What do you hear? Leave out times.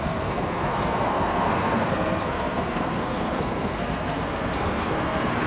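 Steady city traffic noise as a BYD battery-electric double-decker bus moves off among cars, with no engine note of its own standing out above the road noise.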